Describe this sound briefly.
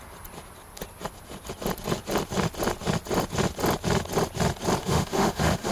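Bow drill at work: an elderberry spindle, turned by a bow strung with a bootlace, rasping in a steady back-and-forth rhythm against an elderberry hearth board as it burns in the divot.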